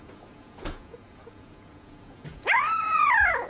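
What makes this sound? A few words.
puppy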